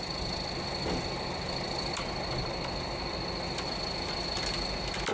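Steady hum of a vehicle engine running at idle, with a thin steady high tone over it and a quick run of clicks and knocks near the end.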